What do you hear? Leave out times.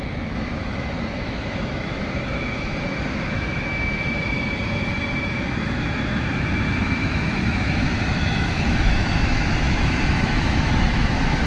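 Boeing E-3 Sentry's four TF33 turbofan engines running as it taxis.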